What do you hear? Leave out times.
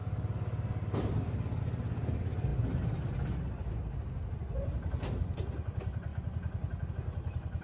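A Milwaukee Fuel cordless impact wrench runs in about a dozen short bursts, driving lug nuts onto a wheel.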